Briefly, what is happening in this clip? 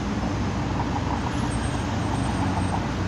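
Steady city street traffic noise with a constant low hum.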